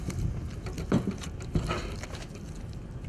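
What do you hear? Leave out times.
A knife cutting raw pork riblets on a wooden cutting board: irregular knocks and scrapes as the blade strikes and drags across the board, with brief pauses between cuts.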